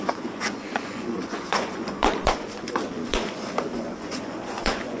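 Baseballs smacking into catchers' mitts in a bullpen: a series of sharp pops, two about a quarter second apart a little over two seconds in, then the loudest single ones about three and a half and five seconds in.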